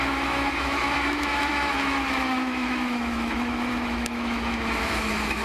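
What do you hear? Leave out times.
Legends race car's Yamaha 1250 cc four-cylinder motorcycle engine at racing speed, heard from on board.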